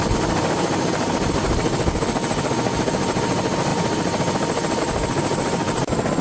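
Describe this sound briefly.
Helicopter running with its rotor turning, heard from inside the cabin: steady engine and rotor noise with a thin whistle.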